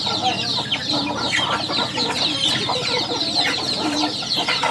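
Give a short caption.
A flock of native chickens clucking continuously as they feed, with a dense stream of short, high-pitched calls throughout.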